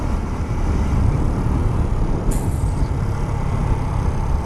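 Motorcycle riding noise: wind buffeting a helmet-mounted microphone over the running engine. A brief high hiss comes about halfway through.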